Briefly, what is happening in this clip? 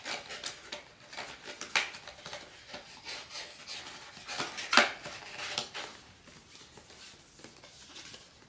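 Close handling of a small hard PVC blind-box figurine and its parts: irregular sharp clicks and taps of plastic on plastic and on the tabletop.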